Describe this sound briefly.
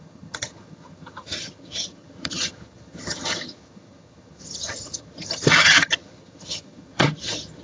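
Trading cards and a clear plastic card sleeve being handled.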